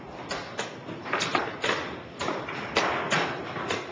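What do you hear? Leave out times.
Rapid, irregular clicking and clacking of chess pieces set down on the board and a chess clock being punched, move after move, in a blitz game.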